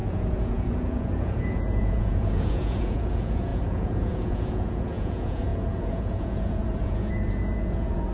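Scania K230UB diesel bus on the move: a steady low engine and road rumble with drive noise, no pauses or sudden events.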